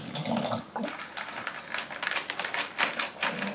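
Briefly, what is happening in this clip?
English bulldog eating dry kibble from a plastic tray.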